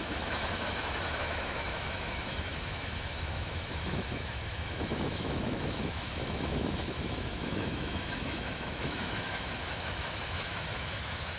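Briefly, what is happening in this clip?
Freight cars of a manifest train (tank cars, covered hoppers and coil cars) rolling past.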